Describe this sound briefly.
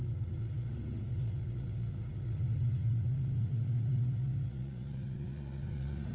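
Jeep 4.0 straight-six engines crawling off-road. First the lifted Cherokee XJ on its Flowmaster exhaust.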